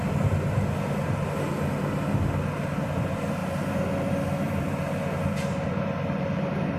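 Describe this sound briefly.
Kobelco hydraulic excavator's diesel engine and hydraulics running steadily while the arm and bucket are moved, heard from inside the cab.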